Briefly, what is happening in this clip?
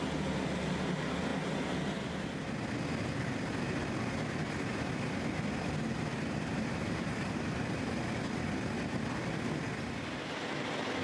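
Open gas burners and a hand-held gas lance firing on a rotating steel mould of a rotational-moulding machine, heating it to melt the plastic inside into a water tank: a steady, low rushing noise with no break.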